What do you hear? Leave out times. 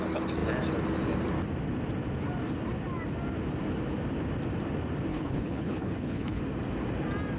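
Airliner cabin noise in flight: a steady roar of engines and rushing air.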